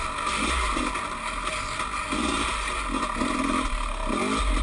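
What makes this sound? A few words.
dirt bike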